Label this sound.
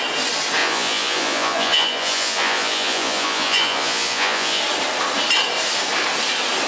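packing machine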